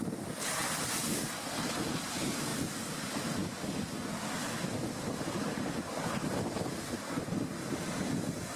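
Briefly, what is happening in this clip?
Storm waves on the River Mersey breaking against the promenade sea wall, with strong wind buffeting the microphone.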